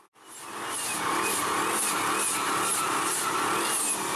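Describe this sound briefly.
Drag-racing cars at full throttle: engines revving hard and rising in pitch, with tyres squealing through smoky burnouts. It comes as several short clips with abrupt cuts between them.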